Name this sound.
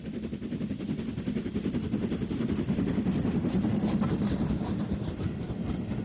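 train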